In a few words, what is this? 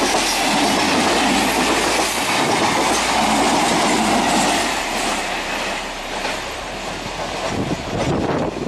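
train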